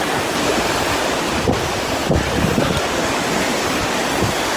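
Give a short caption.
Small waves washing steadily onto a sandy shore, with wind on the microphone.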